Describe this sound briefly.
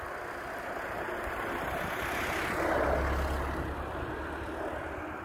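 A formation of Alpha Jet trainers flying past.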